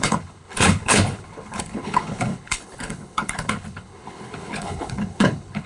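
Irregular clicks and knocks of a cordless drill-driver and screw against a steel electrical box as a ground wire is screwed down, the loudest pair about half a second in.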